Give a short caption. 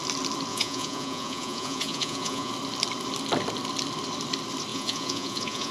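Bacon sizzling and crackling in a cast-iron skillet over a propane camp stove burner: a steady frying hiss sprinkled with small pops.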